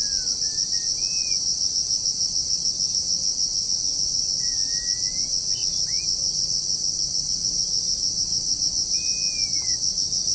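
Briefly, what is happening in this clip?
A loud, steady high-pitched insect chorus.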